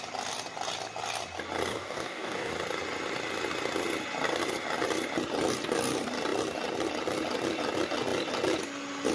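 Electric hand mixer running steadily, its beaters whipping instant coffee, sugar and water into a thick foam in a glass bowl.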